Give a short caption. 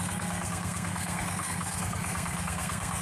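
Two-wheel hand tractor's single-cylinder diesel engine running steadily under load with an even, rapid chugging as it pulls a plough through a flooded rice paddy.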